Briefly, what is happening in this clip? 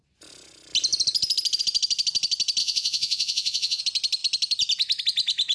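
Fischer's lovebird's rapid, ticking 'ngetik' chatter, a fast continuous run of high notes.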